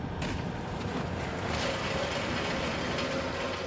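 Steady machinery noise from a crane lowering an orange-peel grab bucket on its chains into harbour water. A hiss comes in about half a second in, and a faint steady whine joins in the second half.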